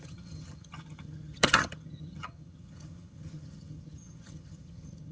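A single sharp clatter, like a hard object knocked or set down, about a second in, over a steady low hum.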